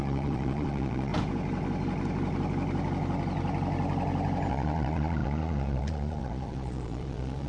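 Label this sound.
car engine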